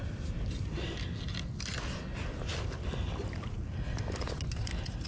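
Crackly rustling and scraping close to the microphone, in short bursts over a steady low rumble, as fishing gear is handled at the water's edge.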